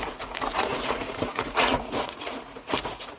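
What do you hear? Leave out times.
Hand tools working wood.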